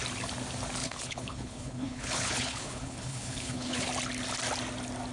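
Shallow water lapping and sloshing, swelling and easing every second or so, with a few small splashes and a steady low hum underneath.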